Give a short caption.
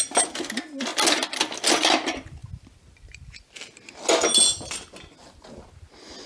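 Metal hand tools clinking and clattering as they are rummaged through in search of the right size wrench. The sound comes in bursts with quiet gaps.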